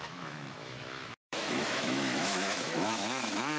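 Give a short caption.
Enduro motorcycle engine revving hard, its pitch rising and falling quickly as the rider works the throttle over rough ground.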